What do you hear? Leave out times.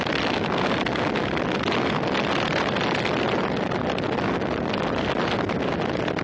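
Steady, loud wind rush buffeting a bicycle-mounted action camera's microphone while riding at about 20 km/h.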